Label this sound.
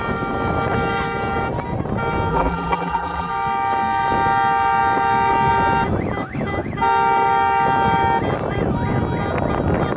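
car horn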